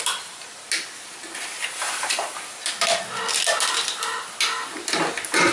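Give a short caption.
Hands and tools working on parts in a Cummins diesel engine bay: scattered clicks, clinks and clanks of metal and plastic parts being handled and loosened.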